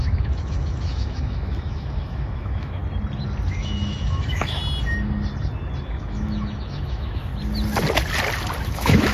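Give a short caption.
Small wild birds chirping and calling intermittently around a pond, over a steady low rumble.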